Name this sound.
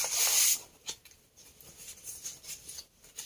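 paper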